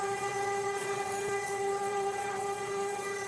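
Spindle of a CNC stone router cutting 20 mm stone with a water-cooled router bit: a steady high-pitched whine over a rough grinding hiss.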